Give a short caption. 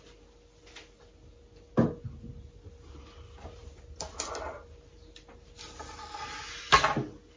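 Kitchen handling sounds: three sharp knocks of things being set down or handled on a worktop.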